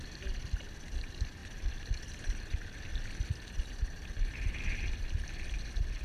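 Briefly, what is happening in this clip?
Wind buffeting the microphone in irregular low gusts, over a steady wash of choppy water lapping against a small boat.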